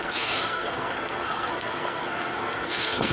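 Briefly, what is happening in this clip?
Corded electric drill boring pocket holes in wooden boards through a Kreg pocket-hole jig.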